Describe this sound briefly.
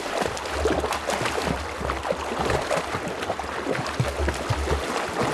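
Shallow, rocky river running, with irregular splashing as a person and a dog wade through the water.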